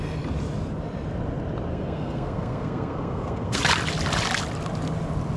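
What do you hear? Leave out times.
Water sloshing and lapping around a kayak.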